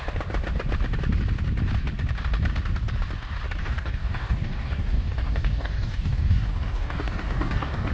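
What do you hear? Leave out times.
Skis scraping and chattering over hard, rutted spring snow while being towed uphill on a T-bar, a dense rapid crackle.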